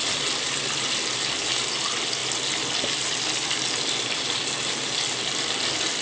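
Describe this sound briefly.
Idli-batter fritters deep-frying in a kadai of hot oil: a steady sizzle.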